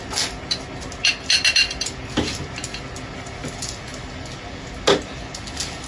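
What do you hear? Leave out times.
Glass bowl, spoon and spice jars clinking and knocking on a table.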